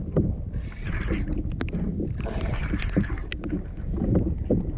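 Wind rumbling against the microphone on a kayak at sea, with bursts of hiss every second or two and a few sharp clicks.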